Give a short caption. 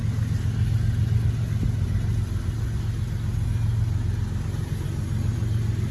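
Diesel locomotive engine running with a steady low drone.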